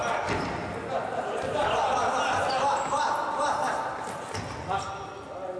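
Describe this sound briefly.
Futsal being played on an indoor hall court: players shouting and calling out, over the knocks of the ball being kicked and bouncing on the floor, with the hall's echo.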